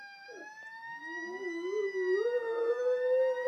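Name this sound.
siren and dog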